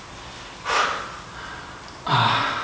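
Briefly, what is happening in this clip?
A man breathing hard while holding a wall sit.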